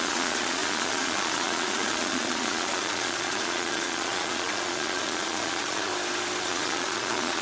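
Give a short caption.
A small jon boat's motor running steadily at low speed.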